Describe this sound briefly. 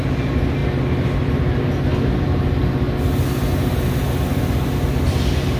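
Diesel-hauled commuter train standing at the platform.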